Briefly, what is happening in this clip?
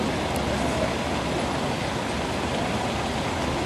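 Steady outdoor background noise: an even hiss with no distinct events.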